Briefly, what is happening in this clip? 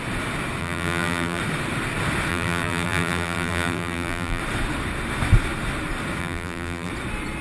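Wind rushing over a helmet-mounted action camera on a 2011 Honda VFR800 VTEC motorcycle in city traffic.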